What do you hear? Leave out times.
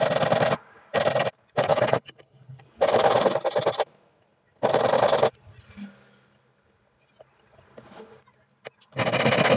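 A flat hand file rasping across the edge of a silver ring held in a wooden ring clamp.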